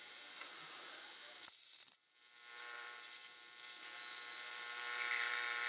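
Homebrew 40-meter regenerative receiver playing through its speaker: hiss and static, broken about two seconds in by a loud high whistle that steps down in pitch and cuts off suddenly. After a moment's quiet the hiss comes back with a steady buzzy tone that swells near the end.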